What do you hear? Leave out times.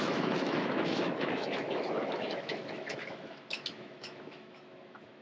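Ride train rolling on its track among the coasters.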